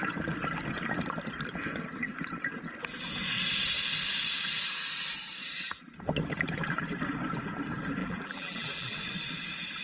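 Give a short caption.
Scuba diver breathing through a regulator underwater: a hissing inhale alternating with a louder bubbling exhale, about four breaths in a slow, even rhythm.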